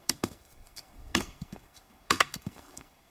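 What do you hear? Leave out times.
Axe striking wood repeatedly.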